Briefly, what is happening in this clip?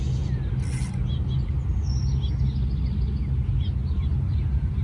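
Outdoor pond-side ambience.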